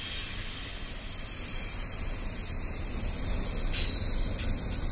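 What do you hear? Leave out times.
Double-stack container well cars of a freight train rolling past, with a steady low rumble of wheels on rail.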